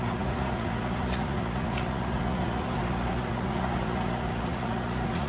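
Aquarium air pump and filter running with a steady hum, over the bubbling of an air stone and water trickling from the filter outlet, with a couple of faint ticks.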